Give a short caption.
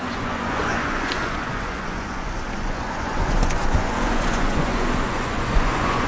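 Continuous spraying hiss of soapy water being sprayed over a removed, pressurized car A/C compressor to find a slow refrigerant leak.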